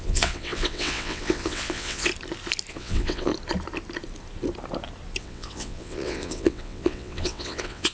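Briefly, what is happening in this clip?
Close-miked wet eating sounds from creamy spaghetti carbonara with sausage: chewing and mouth smacks, with many small sticky clicks throughout.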